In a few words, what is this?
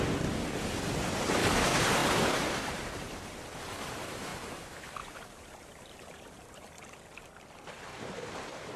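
waves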